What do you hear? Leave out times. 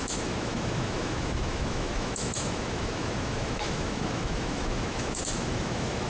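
Computer mouse clicking a handful of times, some clicks in quick pairs, over a faint steady background hiss.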